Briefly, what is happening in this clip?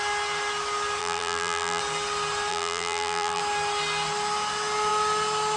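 Router spindle of a homemade CNC running at high speed while its bit mills lettering into a wooden board: a continuous whine with cutting noise, its pitch wavering slightly as the cut loads the motor.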